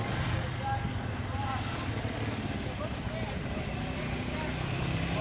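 ATV (quad) engines running at low speed on a gravel road, growing louder near the end as a quad drives up.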